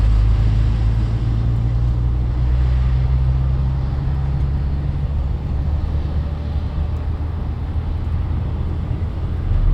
Moscow, Shipilovskyi pr. - Windy night at bus stop